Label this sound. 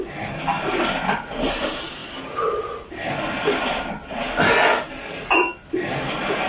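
breathing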